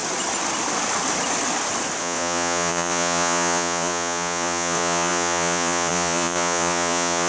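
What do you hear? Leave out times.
Shallow mountain stream running over rocks.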